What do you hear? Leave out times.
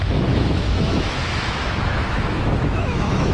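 Surf breaking and washing along a rocky shoreline while steady wind buffets the microphone.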